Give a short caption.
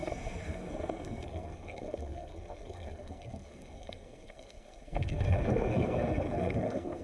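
Scuba diver's breathing heard underwater through the regulator: a steady underwater wash with two loud gurgling surges of exhaled bubbles.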